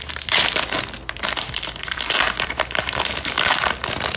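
Clear plastic wrapper of a hockey card pack crinkling as it is picked at and torn open, in irregular crackles with three louder rustles.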